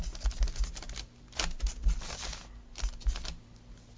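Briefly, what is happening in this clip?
Felt-tip marker scratching across parchment paper in many quick, short strokes, with some rustling of the paper, briefly pausing before the strokes pick up again. A faint steady hum lies underneath.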